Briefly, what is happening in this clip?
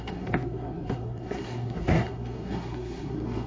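Kitchen handling sounds from things being taken out of cupboards.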